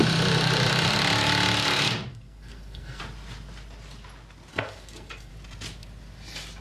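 A power tool runs in one continuous burst of about three seconds with a buzzing hammering note, then stops suddenly; a soft knock follows a few seconds later.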